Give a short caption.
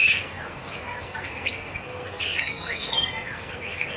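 Small birds chirping busily, many quick chirps overlapping.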